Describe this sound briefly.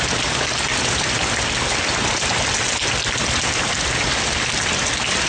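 Steady rain falling on tree leaves, with many individual drops ticking through the hiss.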